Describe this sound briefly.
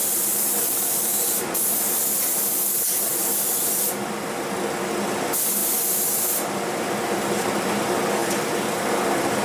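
Spray gun spraying finish onto a wooden cabinet, a loud steady hiss that drops away briefly several times between passes. A steady machine hum runs underneath.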